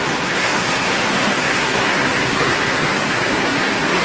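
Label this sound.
river water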